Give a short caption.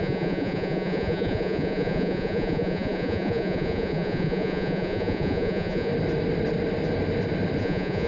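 Vertical wind tunnel running: a steady, even rush of air with a constant hum underneath.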